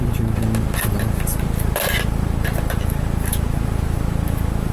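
Small screwdriver and laptop parts being handled during a Chromebook teardown: a light click about a second in and a sharper clack about two seconds in, with a few faint ticks, over a steady low hum.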